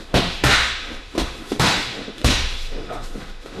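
Boxing gloves striking focus mitts in a punch combination: about five sharp smacks within the first two and a half seconds, uneven in spacing, with the three loudest near the one-second, two-second and two-and-a-half-second marks.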